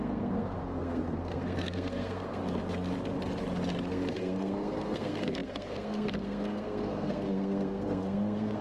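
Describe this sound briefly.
Ryobi 40V brushless electric lawn mower running under heavy load.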